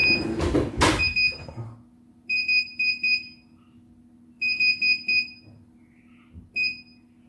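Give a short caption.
Button beeps from a CNY E900 embroidery machine's control panel as its keys are pressed to scroll through design files: short high beeps, some single and some in quick runs of two to four.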